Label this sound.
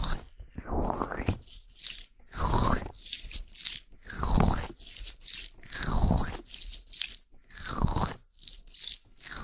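ear massage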